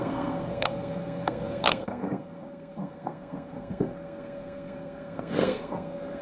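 A few sharp clicks on a hardwood floor, the loudest just before one and a half seconds in, as a Pomeranian settles down, then a short breathy hiss near the end, over a faint steady hum.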